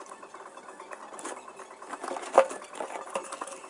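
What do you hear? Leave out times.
Cardboard packaging handled by hand: irregular rustling, scraping and light knocks as an insulated bottle is worked out of its cardboard insert.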